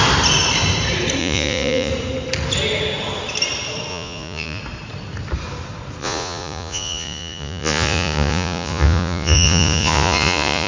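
Badminton play on an indoor court: a few sharp racket strikes on the shuttlecock, short high sneaker squeaks on the court mat and footfalls, busier in the second half.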